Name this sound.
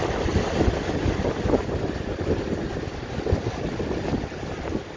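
ocean waves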